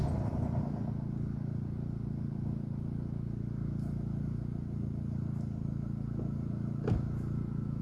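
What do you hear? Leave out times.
A small engine running steadily, a low even hum.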